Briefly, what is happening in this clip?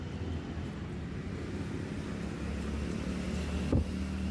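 Road traffic: a steady rumble of cars driving past, with a nearer vehicle's engine swelling up a couple of times.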